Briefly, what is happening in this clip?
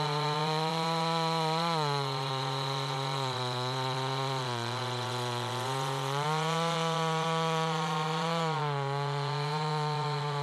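Two-stroke chainsaw engine at full throttle cutting through a log.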